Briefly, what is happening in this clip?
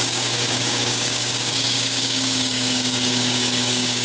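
2x72 belt grinder running steadily, its abrasive belt hissing against the wooden handle scales of a knife pressed to it as the handle is ground down, over a low motor hum that wavers slightly in pitch.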